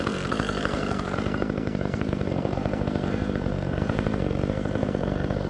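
Chainsaw running steadily, then cutting off suddenly near the end.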